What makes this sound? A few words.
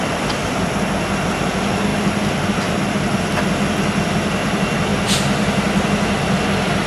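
train horn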